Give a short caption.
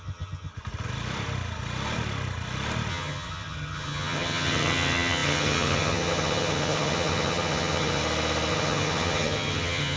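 Honda Today 50cc single-cylinder four-stroke scooter engine, heard at the muffler.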